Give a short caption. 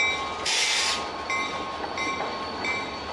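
Diesel locomotive air horn finishing a blast.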